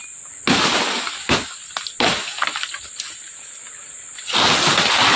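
Short machete (parang) chopping woody brush: a few sharp strikes in quick succession, the first the loudest. Near the end comes a dense rustle of leafy stems being dragged through the undergrowth.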